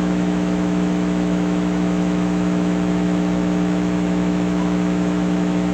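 Compact countertop ice maker running: a faint, steady electrical hum from its compressor.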